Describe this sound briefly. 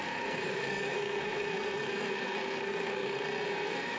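Two electric demolition breakers hammering into concrete slabs at the same time: a Hilti TE 2000-22 cordless breaker and its corded counterpart.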